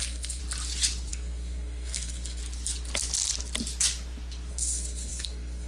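A trading card being slipped into a thin plastic sleeve: irregular crinkling and rustling of plastic with a few light clicks as it is handled, over a steady low electrical hum.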